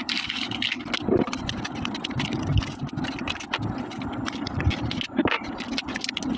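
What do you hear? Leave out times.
Clear plastic packaging crinkling and small hard-plastic figure parts clicking and tapping together as they are handled and unpacked, in short irregular bursts with two louder stretches of crinkling.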